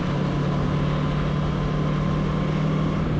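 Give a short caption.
Kawasaki Z650's parallel-twin engine running on the road at a cruise, heard from the rider's seat over a steady rush of wind noise.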